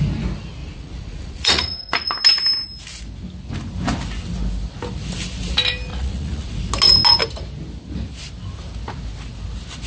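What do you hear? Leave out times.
Steel hand tools and a large socket clinking against a pinion flange and nut.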